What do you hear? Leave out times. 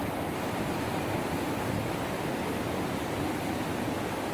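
Tidal river water rushing steadily through a sluice gate that has failed to close: a constant, even rush of fast-flowing water.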